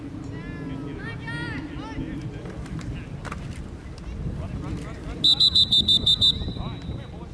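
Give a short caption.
Referee's whistle.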